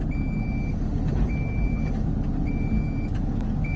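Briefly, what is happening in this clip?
Cat 308E2 CR mini excavator's diesel engine running under hydraulic load.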